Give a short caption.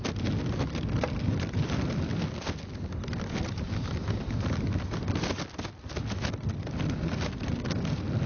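Wind buffeting the microphone: a loud, low rumble that rises and falls unevenly with the gusts.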